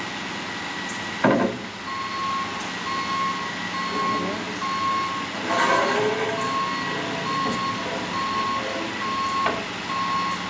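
A vehicle's reversing alarm beeps steadily, about one and a half beeps a second, over a running engine. A single loud knock comes just before the beeping starts.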